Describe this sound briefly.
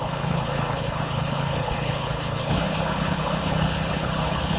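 Wheel Horse B-60 garden tractor's Predator 6.5 hp single-cylinder engine running steadily.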